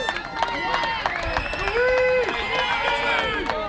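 Audience cheering and shouting for a graduate whose name was just called, several voices overlapping in long held calls.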